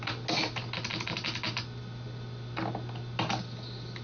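Computer keyboard keystrokes: a quick run of key presses in the first two seconds, the sharpest about half a second in, then a pause and a few single taps near the end, as Emacs-style Ctrl shortcuts and arrow keys are pressed.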